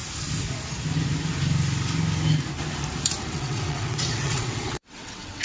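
Low, steady rumble of a motor vehicle's engine running nearby, loudest in the first half. A single sharp metallic click about three seconds in comes from pliers working a bicycle gear-cable end. The sound cuts out for an instant about five seconds in, and another sharp click follows near the end.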